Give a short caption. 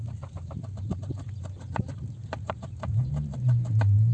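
Chopped onions, tomatoes and peppers sizzling in a large metal pan while a wooden spatula stirs them, scraping and clicking against the metal many times. Chickens cluck now and then.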